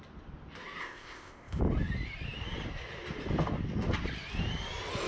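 Small electric motor of a radio-controlled car whining as it speeds up, rising in pitch about two seconds in and again about four seconds in, over low rumbling buffets.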